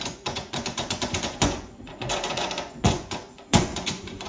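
A removable cover being worked by hand against its aluminium mounting bracket: quick clattering clicks and rattles, with a louder knock about one and a half seconds in and two more near the end.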